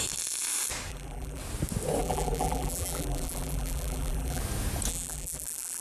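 TIG welding arc joining a steel piece to a brass bar, hissing in two short bursts of about a second each, near the start and about five seconds in: tack welds. Light metal clinks and handling between the bursts.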